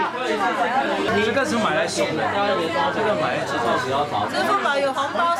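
Several people talking over one another in lively, overlapping chatter.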